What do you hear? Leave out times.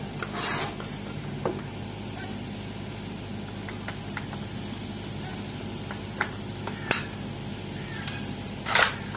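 Metallic clicks and clacks from a Saiga-M3 EXP-01 .223 AK-pattern rifle being handled and loaded: a few sharp clicks.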